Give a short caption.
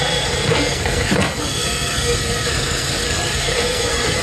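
Cordless drill spinning a flexible rotary dryer-vent cleaning rod inside the vent duct.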